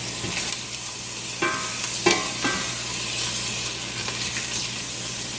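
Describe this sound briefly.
Garlic, onion and ginger sizzling in oil in a stainless steel stockpot, with a silicone spatula stirring and now and then clicking against the pot.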